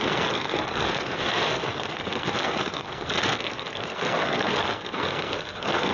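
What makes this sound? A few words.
tent fabric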